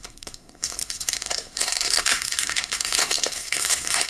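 Foil wrapper of a Pokémon trading-card booster pack crinkling as it is handled and torn open: a few faint crackles about a second in, turning dense and louder from about two seconds in.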